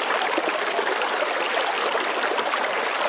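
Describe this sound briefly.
Shallow stream running and babbling over stones, a steady even rush of water.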